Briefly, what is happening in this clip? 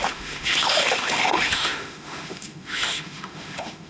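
Irregular small splashes and water sloshing, with the rasp of fly line being stripped in by hand, while a small hooked rainbow trout is played toward a float tube.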